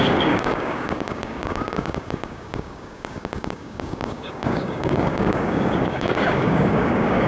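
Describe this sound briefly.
Wind rushing over an action camera's microphone in paragliding flight.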